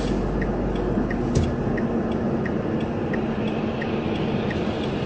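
A car's turn-signal indicator ticking evenly, about three ticks a second, inside the cabin over the low hum of the idling engine.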